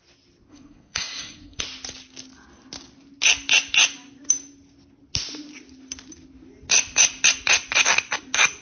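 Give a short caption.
Stone abrader rubbed along the edge of a heat-treated Flint River chert biface, grinding the platforms before the next strike.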